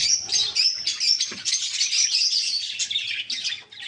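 A flock of budgerigars chattering, many high chirps overlapping without a break.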